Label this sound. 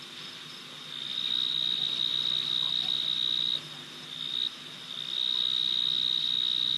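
insect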